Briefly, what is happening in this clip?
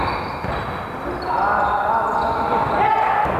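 Basketball game sound: a ball bouncing on the court with players' voices calling out.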